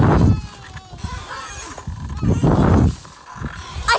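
Wind buffeting a handheld phone's microphone as a child swings back and forth on a swing, in two rushes about two and a half seconds apart.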